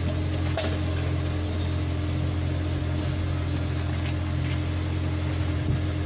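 A steady low mechanical hum like an idling engine, unchanging throughout, with a few faint clicks and one sharper click about half a second in.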